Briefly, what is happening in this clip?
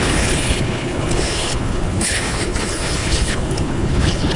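Aerosol can of foaming engine cleaner sprayed through its straw nozzle, hissing in several separate bursts.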